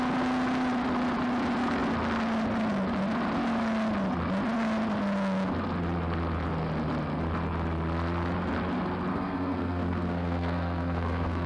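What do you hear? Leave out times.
Peugeot 306 race car's engine running hard at racing speed.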